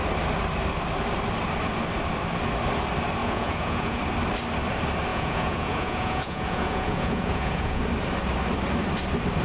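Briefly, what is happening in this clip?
A train running along the line, heard from its front cab: a steady rumble and rush of wheels on rails, with a few brief dips in the noise.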